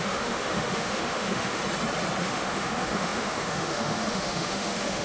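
Shallow mountain stream running over rocks and a small cascade, a steady rushing of water.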